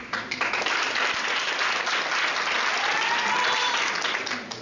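Audience applauding, starting at once and fading out near the end, with a short rising-then-falling tone over the clapping a little after three seconds in.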